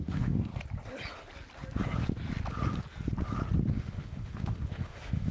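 Lake water sloshing and splashing close to the microphone as a swimmer and a dog paddle through it, in irregular surges with a low rumble.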